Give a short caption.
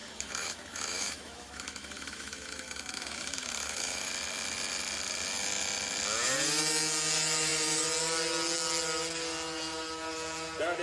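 Two-stroke drag-racing scooter launching at full throttle.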